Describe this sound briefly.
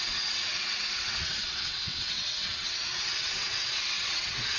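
Electric angle grinder with a wire brush wheel, running steadily while scrubbing old paint off a metal door to clean it for repainting.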